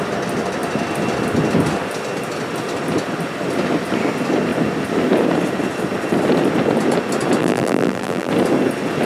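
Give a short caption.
Double-stack intermodal well cars rolling slowly past: a steady rumble and clatter of steel wheels on rail.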